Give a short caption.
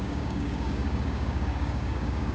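Steady low rumble of airport background noise with a faint high whine.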